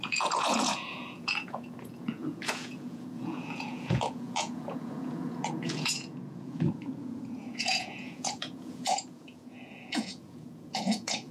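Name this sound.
drinking glass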